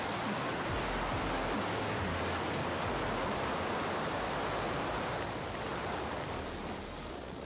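Loud wind rushing over the camera microphone during a tandem parachute descent to landing. It eases off a little in the last couple of seconds.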